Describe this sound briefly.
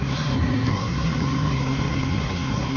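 Ram 5500's 6.7-litre Cummins turbodiesel running at a raised idle to drive the truck's hydraulics.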